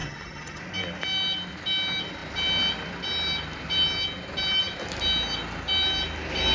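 Mitsubishi Canter dump truck's reversing alarm beeping about one and a half times a second, starting about a second in, over the low hum of the truck's engine as it backs up.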